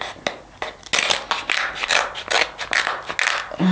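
Kitchen scissors snipping through a king crab leg's shell: a run of sharp crunching cuts and cracks, a few at first and coming thick and fast from about a second in.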